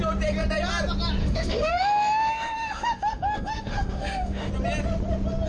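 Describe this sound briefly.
Several men's voices talking and calling out.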